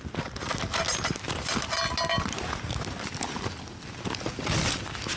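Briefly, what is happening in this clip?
Dry twigs and tinder crackling and snapping as they are handled and fed onto a small flame.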